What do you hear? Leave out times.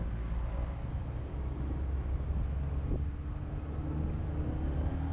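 Motorcycle engine running while riding along a street, a steady low rumble with road noise.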